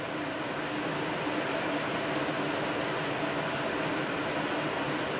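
A steady, even hiss of machine noise with a faint hum under it, unchanging throughout, with no strokes, clicks or knocks.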